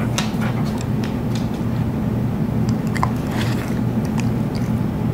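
Dogs licking and mouthing at close range: irregular wet clicks and smacks of tongues and jaws, over a steady low hum.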